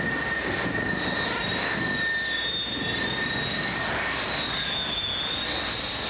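Jet engines of a Grumman F-14 Tomcat on final approach to a carrier: a steady rushing noise carrying a high turbine whine that wavers slightly in pitch, over a second, steadier whine.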